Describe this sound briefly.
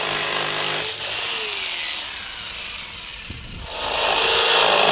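Electric power saw cutting a plywood board in two runs.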